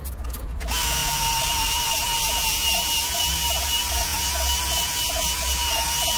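Small electric power tool running at a steady speed, a steady whine with a faint rhythmic flutter, starting just over half a second in and cutting off abruptly near the end.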